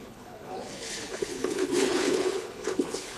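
Gravel poured from a cup into a dry aquarium, rattling and sliding over the rocks for about two seconds, with a few sharp clicks as pieces land.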